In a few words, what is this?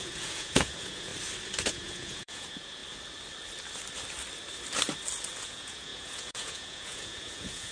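digging stick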